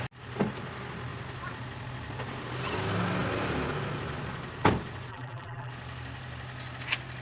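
Mahindra diesel SUV engine idling steadily, with a few sharp clicks and one louder knock about four and a half seconds in.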